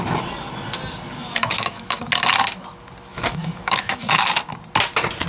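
Frozen blueberries tipped into a blender jar of yogurt, clattering in as quick clusters of hard clicks, three handfuls one after another.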